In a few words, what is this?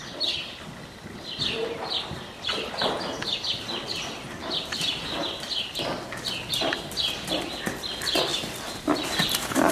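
horse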